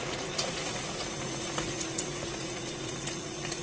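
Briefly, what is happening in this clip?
Egg-coated meatball going into hot oil in a frying pan.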